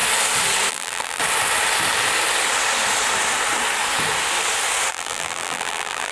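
Chopped fresh spinach sizzling as it lands in hot oil in a pot, a steady hiss that slowly dies down as the cold, wet leaves cool the oil, with a few faint knocks of the plastic colander.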